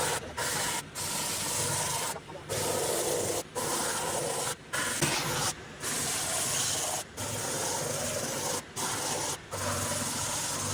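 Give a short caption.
Harsh abrasive rasping of tractor-tire rubber, as when a damaged tire is buffed before patching, broken by several abrupt gaps.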